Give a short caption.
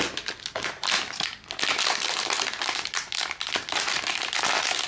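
Blind-bag packaging crinkling and rustling as it is handled and opened, in stretches broken by short pauses.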